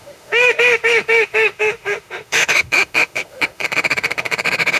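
Hand-blown duck call: a loud string of quacks about four a second, stepping down in pitch, then a fast rapid run of short quacks near the end, the calling used to bring passing ducks in to the decoys.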